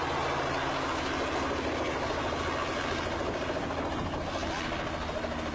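Robinson helicopter running close by: a steady engine and rotor noise with no let-up.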